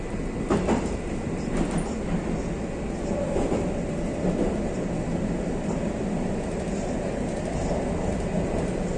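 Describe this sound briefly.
Moskva-2020 metro train running between stations, heard from inside the car: a steady rumble of wheels on rails, with a few sharp clicks scattered through it and the noise growing slightly louder.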